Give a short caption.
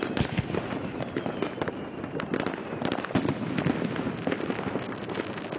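Large professional fireworks display: aerial shells and effects bursting in a dense, continuous barrage of overlapping bangs, loud throughout.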